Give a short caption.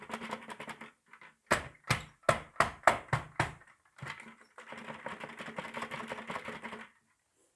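Crumbly debris pouring and rattling out of a Dyson vacuum's clear bin onto carpet in rustling spells.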